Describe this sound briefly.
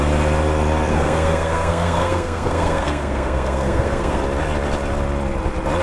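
Suzuki Max 100's two-stroke single-cylinder engine running under way, its pitch rising and falling a little with the throttle.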